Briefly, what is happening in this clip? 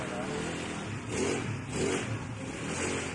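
Yamaha Mio Sporty scooter engine, bored up to 160cc with a stock head and stock exhaust, running on its stand and revved up and down repeatedly.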